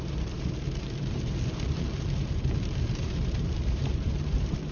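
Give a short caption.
Steady low rumble of a vehicle driving in heavy rain, heard from inside the cabin, with rain on the roof and windows.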